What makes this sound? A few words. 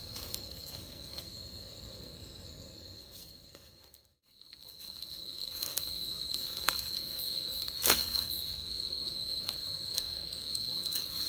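insects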